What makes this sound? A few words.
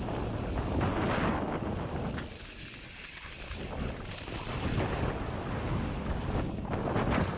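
wind noise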